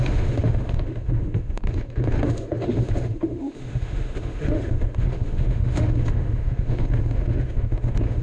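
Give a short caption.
Mountain bike riding down a dirt forest trail: a steady wind rumble on the microphone, with tyres crunching over dirt and the bike rattling and knocking over roots and rocks.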